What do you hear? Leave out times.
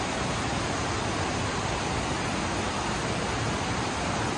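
FlowRider surf simulator running: a thin sheet of water pumped up over its padded wave surface in a steady, even rush.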